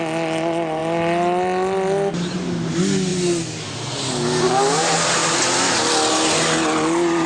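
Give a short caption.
Fiat Seicento rally car's small four-cylinder engine worked hard through a tight stage: revs climb, drop at each shift or lift, and climb again several times, with tyre squeal through the turns.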